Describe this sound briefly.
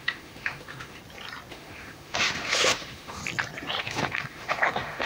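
Four-week-old Alaskan malamute puppies eating soft food: a busy run of wet lapping and smacking clicks.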